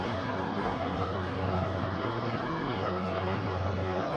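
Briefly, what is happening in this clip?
Diesel passenger train's engines running steadily as it pulls out along the platform: a constant low drone.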